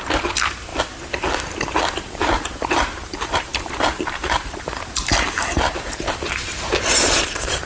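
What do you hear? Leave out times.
Two people chewing and crunching mouthfuls of Korean home-cooked food close to the microphone, with sharp clicks from chopsticks against plates and bowls.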